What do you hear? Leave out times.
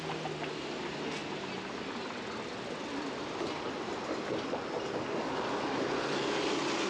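City street traffic heard from a moving bicycle.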